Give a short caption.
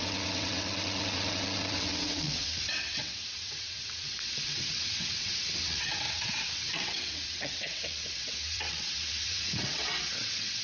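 Tire changing machine running with a steady motor hum and hiss while an ATV tire is worked over its rim.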